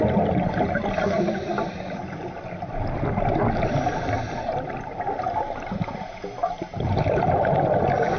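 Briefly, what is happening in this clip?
Scuba diver breathing underwater through a regulator.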